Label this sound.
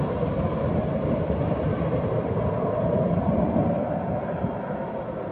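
jet aircraft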